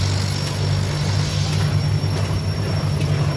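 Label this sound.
engine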